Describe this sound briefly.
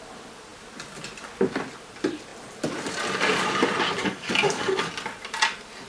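Wooden boards knocking and scraping against each other as planks are pulled from a pile of scrap lumber.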